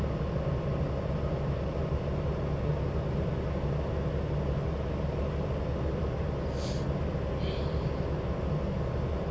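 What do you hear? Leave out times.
Cabin drone of a New Flyer Xcelsior XD60 articulated diesel bus, heard from inside the passenger compartment: a steady, even low rumble.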